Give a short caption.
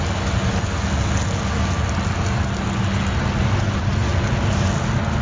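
Powered sprayer running steadily while spraying mold cleaner through a long wand.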